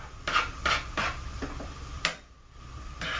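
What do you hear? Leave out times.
A utensil stirring corn in a nonstick frying pan, with irregular scrapes and knocks against the pan.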